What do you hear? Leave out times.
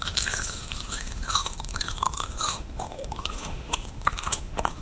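Close-miked mouth sounds of biting and chewing sticky, foamy marshmallows: a dense run of small wet clicks and smacks.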